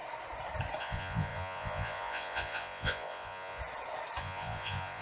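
Metal palette knife mixing oil paint on a glass palette: faint scraping with light clicks and taps as the blade meets the glass, a run of sharper clicks near the middle.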